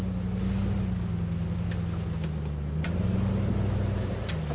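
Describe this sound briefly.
Land Rover Discovery's V8 engine, with a tuned camshaft, pulling hard at low revs as it climbs a steep bank.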